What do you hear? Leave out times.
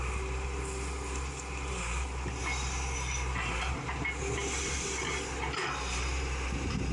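IHI hydraulic crawler excavator's diesel engine running steadily as it digs, the note swelling at times as the hydraulics are worked.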